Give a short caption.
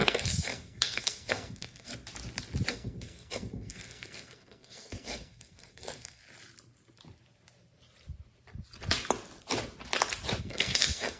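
Thick clay-mixed slime being squeezed and kneaded by hand, giving a run of irregular sticky crackles and pops.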